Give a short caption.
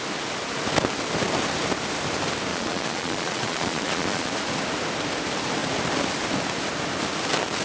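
Steady rush of breaking ocean surf mixed with wind on the microphone.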